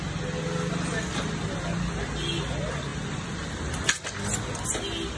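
Indistinct talk over a steady background hum, with one sharp click about four seconds in.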